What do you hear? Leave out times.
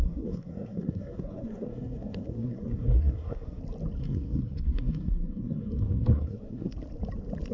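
Underwater ambience heard through a GoPro Hero6's microphone just below the surface: a muffled, rumbling wash of moving water that swells and ebbs, with scattered faint ticks.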